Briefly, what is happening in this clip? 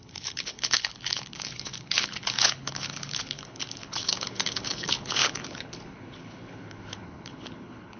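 Foil trading-card pack wrapper crinkling and tearing as packs are opened, in several bursts, with cards handled between them.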